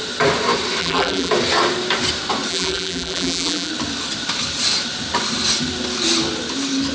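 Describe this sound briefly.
Metal spatulas clacking and scraping on a steel teppanyaki griddle in quick, irregular strikes over the steady sizzle of food frying on the hot plate.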